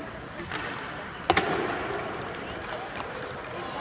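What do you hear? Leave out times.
Sharp cracks of hockey play on ice.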